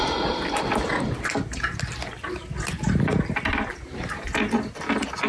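A Yorkshire terrier sniffing and nosing at a hard dog treat on a wooden surface: faint, irregular snuffles and small mouth clicks.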